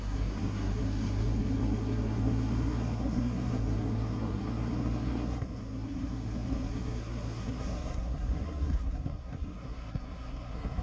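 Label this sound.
motorcycle engine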